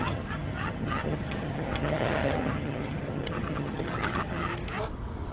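Wind rushing on the microphone and road rumble while riding an electric scooter through city traffic, with scattered knocks and rattles. The rushing drops away suddenly about four and a half seconds in as the scooter slows.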